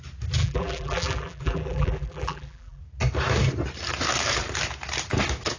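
Crinkling and tearing as an old craft-supply pack is opened by hand, its dried tape and rubber bands pulled off. The rustling is quiet at first, stops briefly about halfway, then comes back louder and denser.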